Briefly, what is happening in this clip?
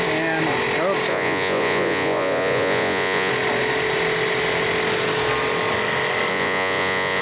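Vincent CP-4 screw press running under load as it presses wet polymer. It gives a constant machine hum with a steady whine.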